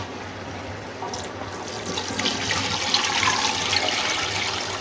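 Water being poured from a jug into a metal cooking pot onto freshly fried masala, a steady rushing pour that gets louder about two seconds in.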